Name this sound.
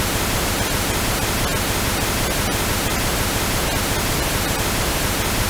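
pink noise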